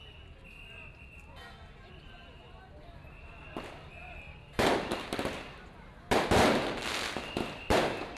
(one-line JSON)
{"title": "Zhongshan Rd., Shalu Dist. - Matsu Pilgrimage Procession", "date": "2017-02-27 09:57:00", "description": "Firecrackers and fireworks, Traffic sound, Baishatun Matsu Pilgrimage Procession", "latitude": "24.24", "longitude": "120.56", "altitude": "14", "timezone": "Asia/Taipei"}